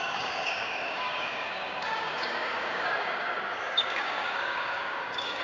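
Badminton being played on several courts at once: shoes squeaking on the court floor and rackets hitting shuttlecocks, with one sharp hit about four seconds in, over faint background voices.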